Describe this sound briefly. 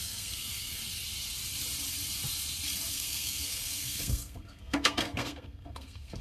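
Kitchen tap running steadily, filling a cup with water.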